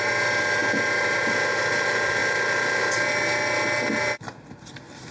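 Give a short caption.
Pastel-paste extruding machine running steadily with a motor whine as it presses pastel paste out into rods.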